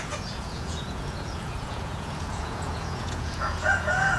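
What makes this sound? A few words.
rooster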